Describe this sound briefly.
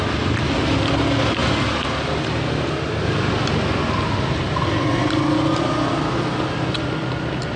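Road traffic running by.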